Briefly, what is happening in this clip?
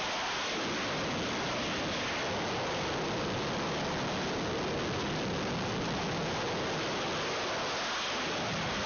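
F/A-18 Hornet jet engines running at full power on a carrier's catapult. The result is a loud, steady rushing noise that holds level with only slight swells.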